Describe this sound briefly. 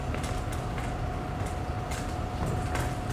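Classroom room noise: a steady low hum with a faint steady whine, broken by scattered light clicks and taps.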